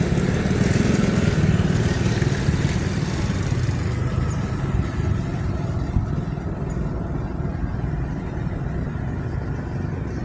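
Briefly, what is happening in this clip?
Road traffic: a motor vehicle engine rumbling steadily.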